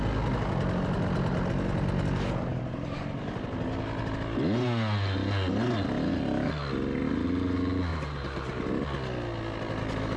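KTM 85cc two-stroke dirt bike engine running hard under the rider. It holds fairly steady at first, then from about four seconds in its pitch repeatedly climbs and drops back as the throttle is worked and the gears change.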